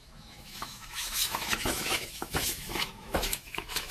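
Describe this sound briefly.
Paper rustling and crinkling as a facsimile lyric sheet is worked into a translucent paper envelope in a hardcover book, with sharp crackles.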